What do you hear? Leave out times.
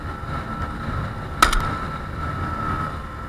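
An outboard motor runs steadily, pushing an inflatable PVC boat through choppy river waves.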